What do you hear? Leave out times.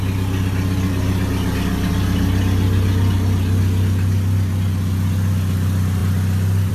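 A car engine idling steadily, its speed holding even throughout.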